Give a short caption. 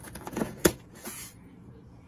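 Screwdriver tip dragged through the packing tape on a cardboard shipping box, tearing the tape and scraping the cardboard in several short irregular strokes.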